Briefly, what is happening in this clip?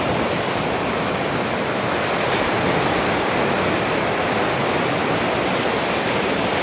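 Ocean surf breaking on a sandy beach.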